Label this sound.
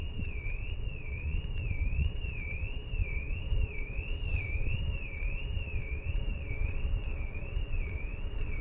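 warbling tone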